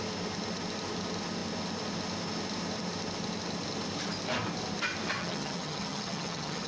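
Extruder of a 5-litre plastic blow moulding machine running steadily as it pushes out the parison, a constant mechanical hum with a steady high tone over it. A few short sharp clicks come about three and a half to four and a half seconds in.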